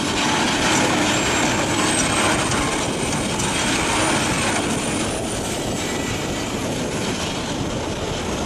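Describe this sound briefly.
Morbark HT1684 Predator tracked shredder running under load, its 500 hp diesel engine and slow-speed rotor grinding and crunching waste wood as it is fed. A thin, high whine rises and wavers a few times over the steady machine noise.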